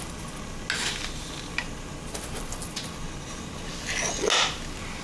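Light clicks of a metal spoon and a wooden salt box as salt is spooned into a pot of broth, with one sharp knock about four and a half seconds in.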